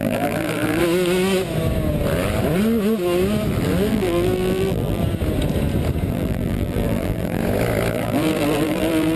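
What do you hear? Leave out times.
Yamaha YZ125 two-stroke motocross engine heard from on board the bike, its pitch repeatedly climbing under throttle and dropping off as the rider shifts and brakes through the turns.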